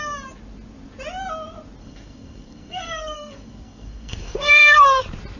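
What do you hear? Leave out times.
Domestic cats meowing, seven meows in all. Three short meows come first.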